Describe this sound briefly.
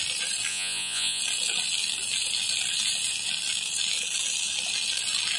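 MIG welding arc crackling and hissing steadily as a bead is run on a steel pipe fitting.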